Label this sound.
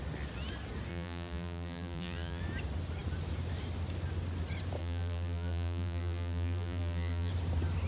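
birds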